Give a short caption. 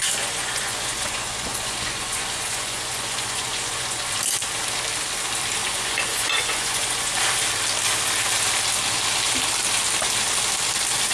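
A pan of linguine and clam sauce sizzling on the stove, with clinks and clatters of metal tongs against the pan and a plate as the pasta is served.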